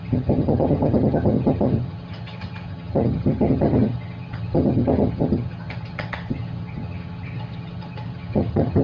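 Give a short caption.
Resin filter housing freshly filled with resin beads being shaken in five short bursts, the beads and housing giving a quick run of rattling ticks each time, to settle the resin and drive out air pockets.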